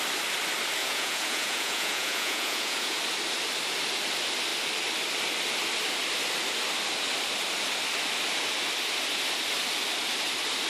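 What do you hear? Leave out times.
Water cascading over rocks in a series of small waterfalls: a steady, loud rushing that does not change.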